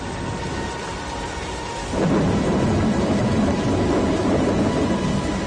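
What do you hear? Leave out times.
Loud roar of a tornado: dense wind and heavy rain noise.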